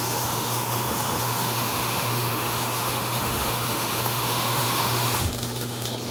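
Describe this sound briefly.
Water spraying at low pressure from a pull-out faucet spray head into a washing machine tub, filling it over wet clothes: a steady rush.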